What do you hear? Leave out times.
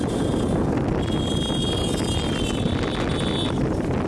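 Wind rushing over the microphone on a moving motorbike, with the bike's running engine and passing traffic underneath.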